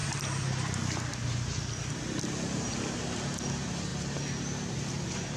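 Steady low hum of an engine running, with a few faint clicks over it.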